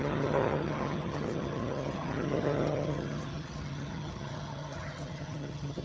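Jet noise of the Frecce Tricolori's Aermacchi MB-339 aerobatic jets flying past, a loud rumble that swells once more and then fades away.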